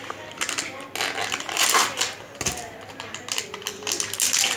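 Small plastic accessory packet crinkling and rustling as it is torn open and handled, with scattered light clicks; the loudest rustles come about two seconds in and again near the end.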